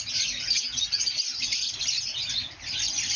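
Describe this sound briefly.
A dense, continuous chorus of high chirping from many small birds in an aviary.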